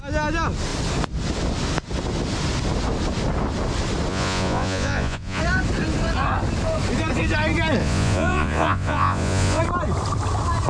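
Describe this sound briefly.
A waterfall pouring down at close range: a loud, steady rush of falling water, with spray buffeting the microphone.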